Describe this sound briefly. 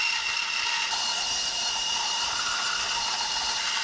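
A scroll saw with a fine blade cutting thin brass plate along a paper pattern.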